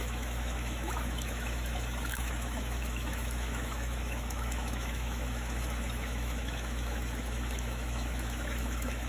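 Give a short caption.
Water trickling steadily in a koi fry tank over a steady low hum.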